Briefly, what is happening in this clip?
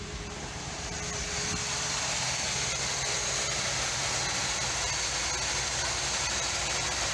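Chevy 350 V8 of a 1976 Chevrolet C20 running steadily at idle on gasoline through its carburetor, air cleaner off.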